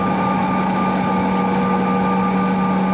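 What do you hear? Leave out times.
Bombardier CRJ-900LR jet engines heard from inside the cabin while taxiing: a steady whine over a deep hum.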